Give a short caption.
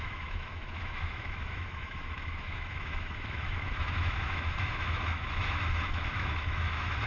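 Dirt bike engine running while riding, heard from the helmet with wind rumble on the microphone.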